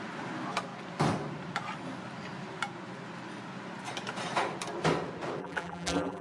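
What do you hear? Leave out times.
Red plastic ladle stirring chunks of monkfish in water in a large stainless steel stockpot, knocking against the pot.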